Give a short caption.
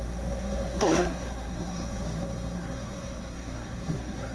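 Yanmar SV40 mini excavator's diesel engine running at a steady speed.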